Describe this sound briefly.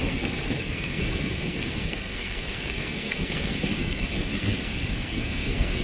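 Steady rain and wind outdoors: a continuous low rumble with a fainter hiss above it, with no distinct drops or other events.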